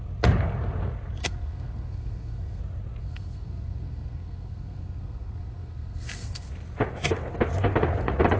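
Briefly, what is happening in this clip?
Distant aerial firework shells bursting.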